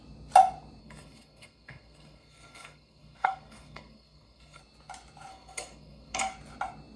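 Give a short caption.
Chopsticks clinking and scraping against a small saucepan and a plate as fried chicken wings are turned in sauce: scattered light clicks and taps.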